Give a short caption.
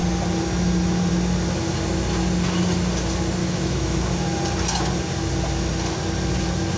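Hitachi UH083 long-reach excavator's diesel engine running steadily while it digs, with a faint hydraulic whine that dips in pitch now and then.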